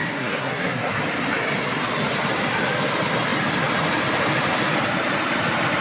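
Steady rushing of flowing river water, a loud even wash that grows slightly louder.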